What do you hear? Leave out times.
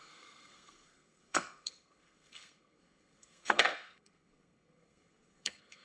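Several separate knocks and clunks of metal jack parts being handled and set down on a workbench.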